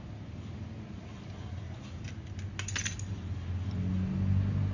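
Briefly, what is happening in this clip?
Small metal parts of a motorcycle brake caliper bracket and its bolts clinking and clicking as they are handled and fitted together.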